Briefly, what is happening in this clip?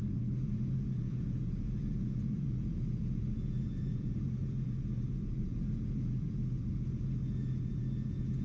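Tractor's diesel engine running steadily with a low, even drone, heard from inside the cab. It is powering the hydraulics that tip the grain trailer to unload.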